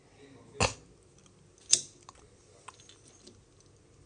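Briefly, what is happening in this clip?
Three sharp clicks and knocks.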